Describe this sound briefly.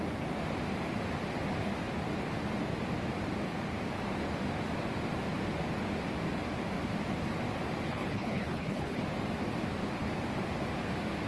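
Steady rain falling on leafy trees: an even, unbroken hiss that holds constant throughout.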